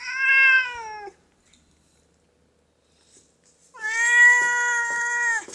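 Domestic cat meowing twice: a call of about a second that drops in pitch at its end, then a longer, steadier meow about three and a half seconds in.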